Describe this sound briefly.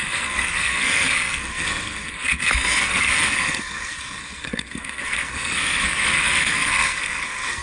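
Skis sliding and scraping over an artificial dry-slope surface, a hiss that swells and fades with the turns over a low rumble.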